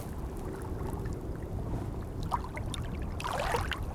La Mailleraye-sur-Seine, France - High tide
Sounds of the Seine river, during the high tide. Water is flowing in the wrong way (going to Paris).